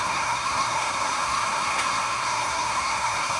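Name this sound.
rework station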